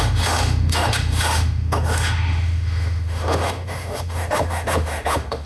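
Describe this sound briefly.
Irregular rasping, rubbing handling noise, a hand moving against the textured metal panel and the camera, over a steady low hum.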